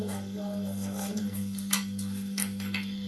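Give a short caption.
A steady low hum with a few faint, sharp clicks scattered through it, as a hand scrapes green chilli and ginger paste into a glass mixing bowl of chopped vegetables.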